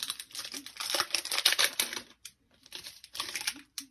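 Crinkling and rustling of a foil trading-card pack wrapper being handled, in two spells with a short pause about halfway through.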